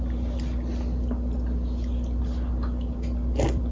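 A toddler eating: faint clicks of a metal spoon against a glass bowl and soft chewing, with a sharper click about three and a half seconds in, over a steady low hum.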